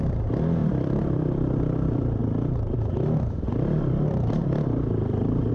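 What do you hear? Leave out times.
Motocross bike engine, heard onboard, revving up and dropping back as the rider works the throttle around the dirt track.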